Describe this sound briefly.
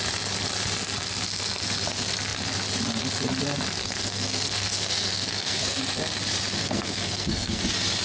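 Shrimp sizzling steadily in hot olive oil in a nonstick frying pan on high heat, with scattered light clicks of tongs turning them.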